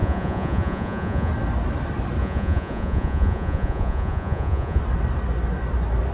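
Amtrak Capitol Corridor passenger train in motion: a steady, unbroken low rumble.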